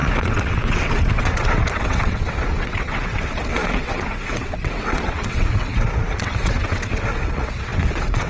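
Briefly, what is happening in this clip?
Mountain bike descending rocky singletrack: knobby tyres rolling over loose slate and gravel, with many small clicks and rattles from stones and the bike over a steady low rumble.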